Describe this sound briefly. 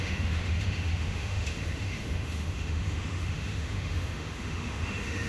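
Double-stack intermodal container well cars of a freight train rolling past: a steady, loud rumble of steel wheels on rail with clatter from the cars.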